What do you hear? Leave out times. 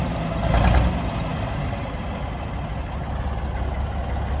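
1959 Kenworth truck's engine pulling under load as the truck drives through snow.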